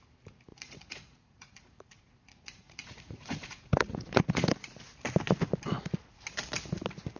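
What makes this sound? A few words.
ratchet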